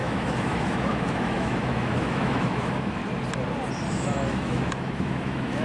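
A steady low rumble of background noise, with faint voices of people talking underneath it.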